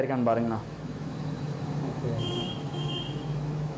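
A man's voice for the first second, then a steady low background hum, with a short high-pitched double tone about halfway through.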